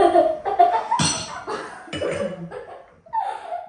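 Family laughing and chatting at a table, with a few sharp clinks of tea glasses and plates. The sound dies away near the end.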